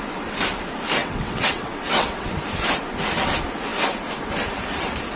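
Crinkly silver packing wrap rustling and crackling in a string of short bursts, roughly two a second, as it is pulled off a bicycle suspension fork.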